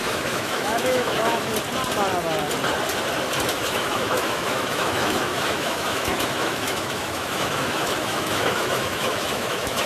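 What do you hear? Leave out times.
A hailstorm: hailstones falling hard and striking the ground, bricks and surfaces. They make a dense, steady hiss full of sharp ticks from individual stones hitting.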